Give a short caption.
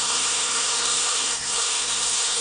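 Chicago Electric finger sander switched on.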